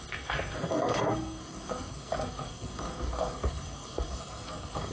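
Chopped onions sizzling as they sauté in oil in a skillet, with a wooden spoon scraping and knocking against the pan as they are stirred. The loudest knocks come about half a second in.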